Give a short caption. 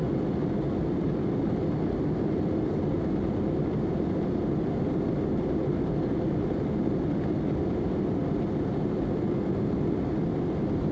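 Steady cabin noise inside an Airbus A320neo in flight: its CFM LEAP-1A engines and the air rushing past the fuselage make one constant low-pitched rush that does not change.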